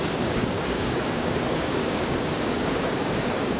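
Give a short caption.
Large waterfall (Thi Lo Su, Thailand's biggest falls) heard close up: a steady, even rush of falling water with no pause or change.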